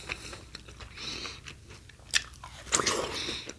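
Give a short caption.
Close-miked eating: crisp bites and crunchy chewing of raw produce.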